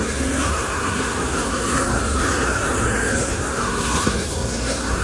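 Sejoy handheld garment steamer running, a steady hiss of steam as it is passed over a hanging T-shirt.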